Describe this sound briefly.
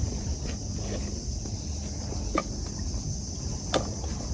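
Insects chirring in a steady high-pitched drone over a low rumble, with a few faint knocks, about three of them, during it.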